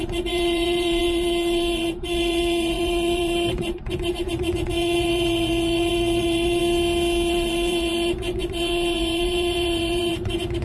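Car horn held down in long continuous blasts, broken by a few short gaps, over the low rumble of a moving car.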